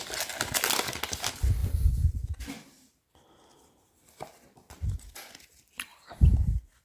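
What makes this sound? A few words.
foil packet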